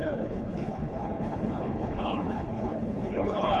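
Steady low drone of a boat's engine running while the crew fish, with voices talking over it and wind and water noise on the microphone.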